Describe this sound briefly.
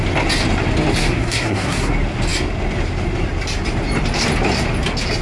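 Cargo truck driving off a ferry's steel loading ramp: its engine running with a steady low hum.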